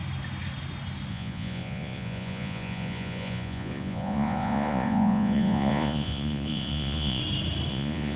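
A bovine moos once, a drawn-out call of about two seconds a little past three and a half seconds in, rising slightly and then falling, over a steady low hum.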